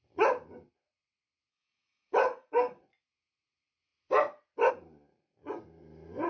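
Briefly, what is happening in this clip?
Local-breed dog barking in short, sharp barks, often in pairs.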